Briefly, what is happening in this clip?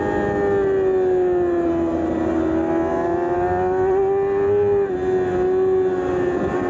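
Stock Yamaha R6's 600 cc inline-four racing engine heard onboard at very high revs.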